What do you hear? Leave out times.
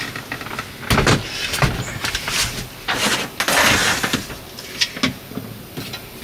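Irregular wooden knocks, thumps and rustling of furniture being handled: a wooden table is lifted and shifted, and the boards of a bed platform are set in place.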